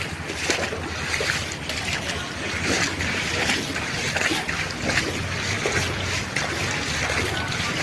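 Steady rushing noise of floodwater running across a road, mixed with wind buffeting the microphone.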